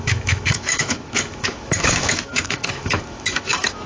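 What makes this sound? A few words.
metal parts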